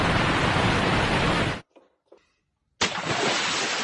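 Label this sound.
pouring milk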